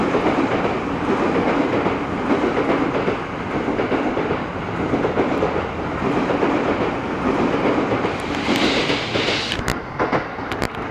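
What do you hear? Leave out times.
A 15-car JR East E233-series and E231-series electric train running through the station at speed without stopping. Its wheels clatter over the rail joints in a steady, repeating rhythm as the cars go by. It sounds its horn as it comes in.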